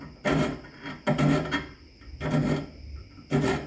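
Hand file rasping across the teeth of a shop-made dovetail cutter, in four separate strokes about a second apart, filing relief into the flutes by hand.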